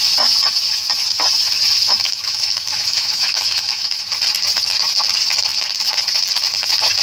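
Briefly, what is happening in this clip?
Halved meatballs and chopped garlic sizzling in hot oil in a pan.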